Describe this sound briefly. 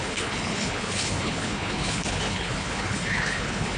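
Eating rice by hand from a steel plate.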